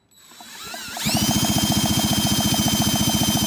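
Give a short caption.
Cordless drill spinning a Kawasaki 440 twin two-stroke snowmobile engine over by its flywheel, with the plugs out, for a spark test of the ignition. After a brief lighter whir, the drill winds up and runs steadily with a fast, even pulsing.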